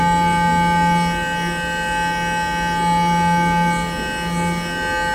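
Clarisonic sonic facial brush with a foundation brush head running against the skin of the face while blending foundation: a steady electric hum.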